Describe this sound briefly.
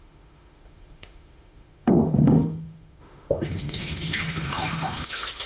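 Water splashing and pouring into a glass bowl. There are a few separate splashes.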